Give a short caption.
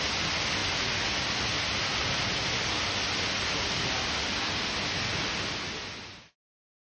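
Indoor fountain's water jets splashing into the pool.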